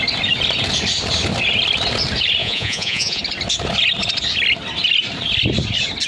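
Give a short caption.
A flock of budgerigars chattering and chirping all at once, a dense, continuous twittering of many birds.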